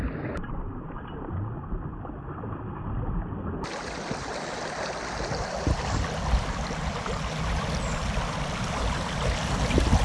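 Shallow river water rushing steadily over a stony riffle, with occasional low thumps on the microphone.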